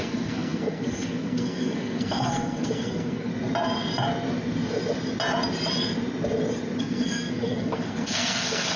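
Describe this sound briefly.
A silicone spatula clicks and knocks on a stainless-steel saucepan of heating pandan juice.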